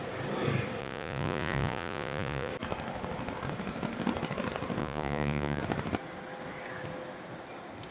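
Gunshots: a single sharp crack about two and a half seconds in and a quick cluster of cracks near the end, over a steady background din.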